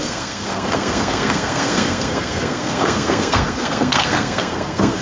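Paper grocery bags and plastic shopping bags rustling and crinkling as several people pack school supplies into them, with a few sharper crackles near the end.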